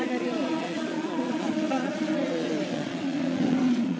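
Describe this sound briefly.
Engines of several dirt-track race cars racing at once, their pitch rising and falling repeatedly as they accelerate, lift off and change gear through the corners.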